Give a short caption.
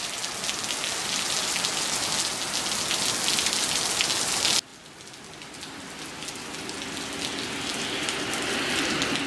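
Heavy rain pouring onto a paved driveway, a dense, steady hiss of falling and splashing drops.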